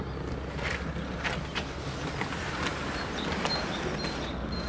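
Outdoor background: a steady low rumble like distant traffic, with a few short clicks and rustles close by. Faint, evenly spaced high insect chirps come in near the end.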